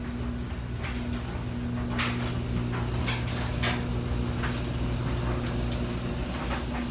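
Footsteps and light clicking taps on a tile floor, irregular and short, over a steady low hum.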